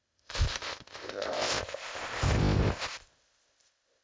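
Handling noise: fabric rubbing and scraping against the phone's microphone, starting with a bump about half a second in and stopping suddenly a little after three seconds.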